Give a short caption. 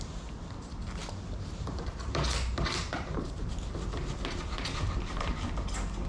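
Scraping, crinkling and tearing of glazing tape on a uPVC door frame as the old tape is stripped from the glazing rebate and new tape is put in, with many short irregular clicks and scratches from the hand tool.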